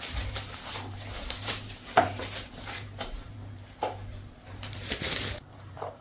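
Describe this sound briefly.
Paper notepad and its wrapping being handled.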